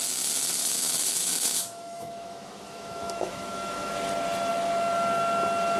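MIG welding arc burning on steel, a dense hissing crackle, with the Jasic MIG-200D's inductance at its middle setting; it stops abruptly just under two seconds in. After it, a quieter steady high tone with a couple of small clicks.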